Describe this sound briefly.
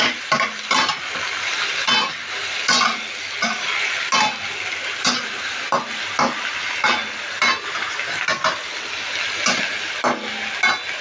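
Tofu, egg and diced vegetables sizzling in a metal wok while a metal spatula stirs them, its edge scraping and clacking against the pan at irregular intervals, these clacks being the loudest sounds.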